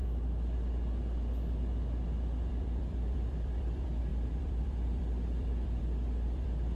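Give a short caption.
Steady in-flight cabin noise of an Embraer 190SR's General Electric CF34 turbofans and airflow, heard inside the cabin by the wing, with a deep constant rumble under an even rush and a faint steady high whine.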